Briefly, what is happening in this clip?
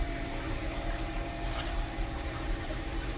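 Aquarium filter pump running with a steady hum and water circulating.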